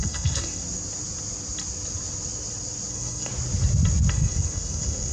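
A steady, high-pitched insect chorus, with a few light metallic clicks as bolts and washers are handled at an engine timing cover: a couple near the start and a small cluster about three and a half seconds in.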